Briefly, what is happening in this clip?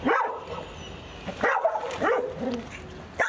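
A dog barking, yipping and whining in quick, irregular bursts, worked up over a marmot it has cornered under a pickup truck.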